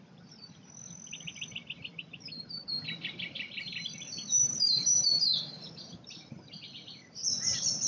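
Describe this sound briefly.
Several wild birds singing and calling over one another.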